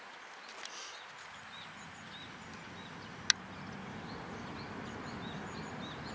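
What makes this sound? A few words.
birds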